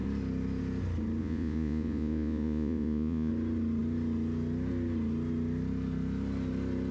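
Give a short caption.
Can-Am Renegade 1000 ATV's V-twin engine running steadily under throttle.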